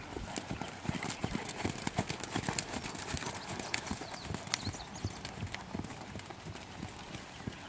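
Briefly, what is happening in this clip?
Hoofbeats of a ridden horse moving over arena sand, a faint run of soft thuds.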